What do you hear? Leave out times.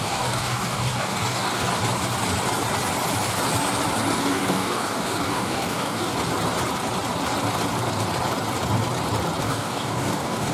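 H0-scale model freight train of rolling-highway wagons carrying model trucks, running steadily along the layout's track with a continuous running noise of wheels on rails.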